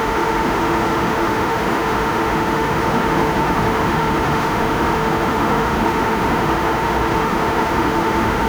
Sound effects > Objects / House appliances
mrental maintenance help me own sound recorded with iphone 16 pro voice memos app